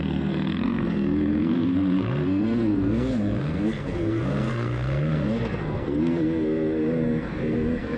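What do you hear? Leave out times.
2018 KTM 300 TPI's fuel-injected single-cylinder two-stroke engine being ridden hard.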